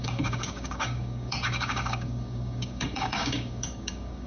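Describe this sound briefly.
Metal spoon scraping and tapping on a nonstick frying pan with a speckled stone-style coating, spreading a dab of margarine around.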